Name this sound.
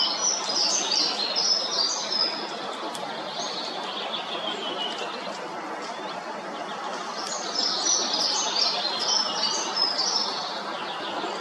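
songbird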